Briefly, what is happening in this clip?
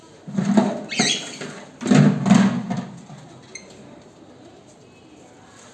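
Cockatiels giving two short, high, falling chirps, between two louder bursts of knocking and rustling from handling near the cage.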